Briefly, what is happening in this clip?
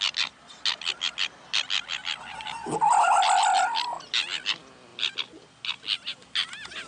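Red fox calling.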